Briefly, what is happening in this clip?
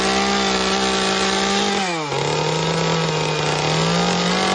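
Chainsaw cutting into a wooden carving.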